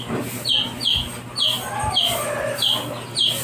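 A bird chirping over and over, about two short falling chirps a second, with faint keyboard typing beneath.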